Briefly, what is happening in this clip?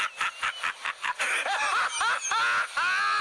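A man's uncontrolled, manic laughter, loud.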